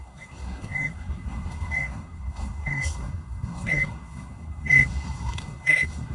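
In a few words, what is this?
laser tag blaster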